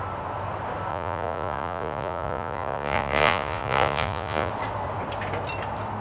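Excavator engine running steadily, with a burst of metallic clanking and squealing about three to four seconds in.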